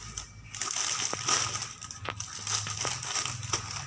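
Thin plastic bag crinkling and rustling as cotton wool is pulled out of it, with a few sharp clicks among the irregular crackle.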